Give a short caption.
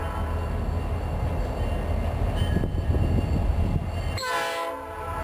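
Diesel freight locomotive horn sounding a series of blasts as the train approaches a grade crossing.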